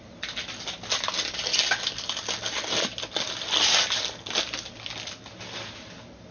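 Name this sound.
card pack wrapper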